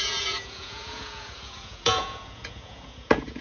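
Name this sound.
angle grinder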